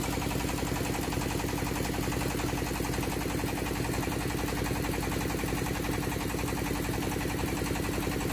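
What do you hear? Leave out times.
A boat's engine runs steadily under way with a low rumble and a steady hum, along with a hiss of water and air.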